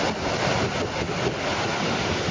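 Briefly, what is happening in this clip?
Heavy ocean surf breaking and washing up a sandy beach in a continuous rushing roar that swells as bigger waves come in, with wind on the microphone.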